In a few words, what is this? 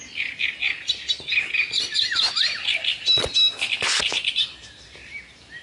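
bird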